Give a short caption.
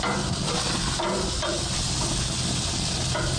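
Beef short ribs sizzling on the hot grates of a gas grill while metal tongs flip them, giving a string of short metallic clinks against the grates over the steady sizzle. A steady low hum runs underneath.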